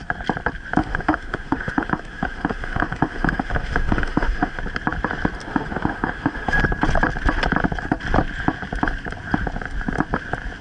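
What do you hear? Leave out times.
Mountain bike rattling over a rough dirt and gravel trail, heard through a handlebar-mounted camera: a constant, dense clatter of jolts from the bike and its tyres on the loose surface.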